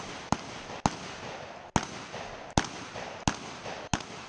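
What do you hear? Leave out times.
Competition gunfire from a long gun.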